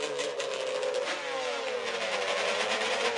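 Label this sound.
ATV engine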